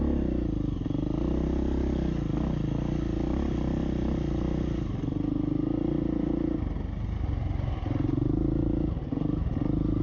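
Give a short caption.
Off-road dirt bike engine riding a tight woodland trail, the revs rising and falling over and over as the throttle is opened and closed between turns, with occasional knocks from the bike over the rough ground.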